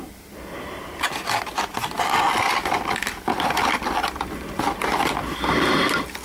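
Hands handling and opening a padded, foam-lined collector's case for a die-cast model car: irregular scraping and rustling with scattered small clicks.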